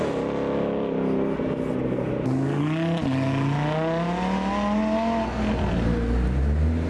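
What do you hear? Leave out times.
A Ford Mustang and other sports cars accelerating hard one after another. Each engine climbs in pitch through the gears and drops at every upshift.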